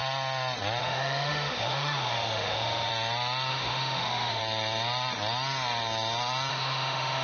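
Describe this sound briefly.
Two-stroke chainsaw cutting into the trunk of a dead, dry teak tree, engine held high under load with its pitch wavering as the chain bites.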